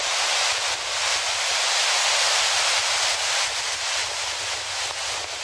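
Fast mountain stream rushing over boulders in white-water rapids: a steady, full hiss with a low rumble underneath.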